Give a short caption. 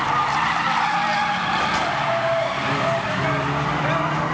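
Several banger racing cars' engines revving hard at once, their notes rising and falling as they race round the oval, with tyre noise.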